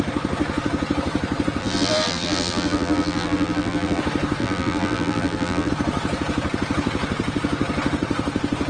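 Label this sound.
diesel sawmill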